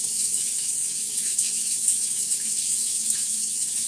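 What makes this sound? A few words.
water tap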